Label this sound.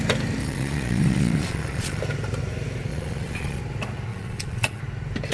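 wok stirring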